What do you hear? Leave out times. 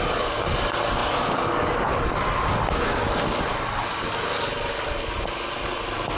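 Yamaha YBR 125 motorcycle's single-cylinder four-stroke engine running at low street speed.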